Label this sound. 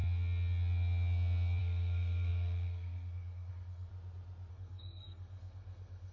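PA hum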